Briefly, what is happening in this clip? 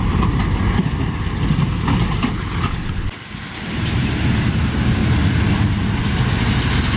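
New Holland tractor pulling a New Holland big square baler across stubble: steady, loud running of the engine and baler machinery with a rough, rattling texture.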